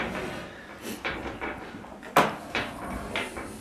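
Several sharp knocks and rattles of a wire-mesh cage panel as a lion cub plays against it, the loudest about two and a half seconds in and again just before the end.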